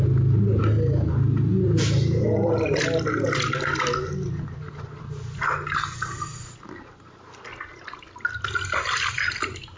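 Water sloshing and splashing in a plastic tub as hands rub a rubber motorcycle inner tube under water to soak off the backing of a freshly vulcanized patch, with louder splashes near the end. A low hum fades out about halfway through.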